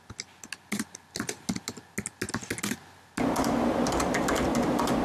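Typing on a MacBook Pro laptop keyboard: quick, irregular key clicks. A steady background hiss comes in about three seconds in, under the continuing clicks.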